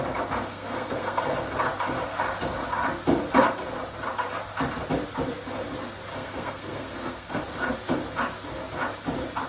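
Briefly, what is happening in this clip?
Siemens front-loading washing machine on a wool cycle.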